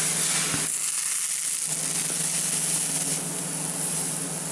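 Cornbread batter sizzling as it is poured into hot corn oil in a cast iron skillet, the sign that the oil is hot enough. The sizzle starts at once and eases a little about three seconds in.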